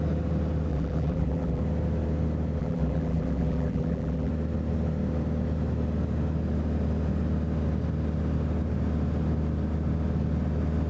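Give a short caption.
Light aircraft's engine and propeller running steadily in cruise, a constant unchanging drone heard from inside the cabin.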